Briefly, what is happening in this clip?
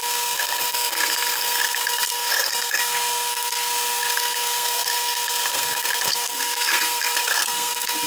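Plastic coil comb being drawn through the bent fins of a window air conditioner's condenser coil: faint, irregular scratching and small clicks as the teeth straighten the fins.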